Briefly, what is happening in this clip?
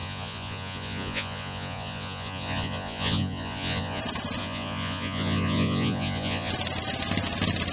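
Lifted gas golf cart's engine running, its pitch rising and falling several times as the cart is driven through brush.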